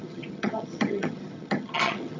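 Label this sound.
stylus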